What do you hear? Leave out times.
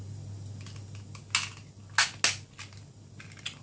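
Small objects handled on a tabletop.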